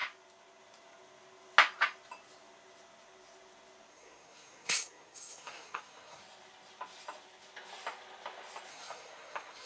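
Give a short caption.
A few sharp clicks and knocks against a glass mixing bowl as a silicone spatula works flour into cookie dough and is set aside.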